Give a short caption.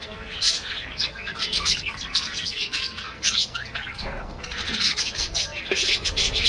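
A flock of budgerigars chattering, with many overlapping quick chirps and warbles.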